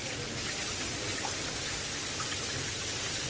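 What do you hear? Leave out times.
Steady watery pattering and fizzing, like light rain, with scattered faint ticks: crowded tengra catfish fry wriggling and splashing in shallow water in a hatchery tank.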